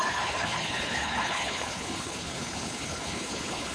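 Continuous splashing and churning of water from several swimmers' freestyle kicks and arm strokes.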